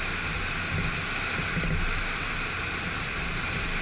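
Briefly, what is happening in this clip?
Steady road and wind noise from a 2004 Jetta turbo driving along, a low rumble throughout.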